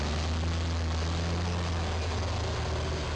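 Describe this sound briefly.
Street traffic noise.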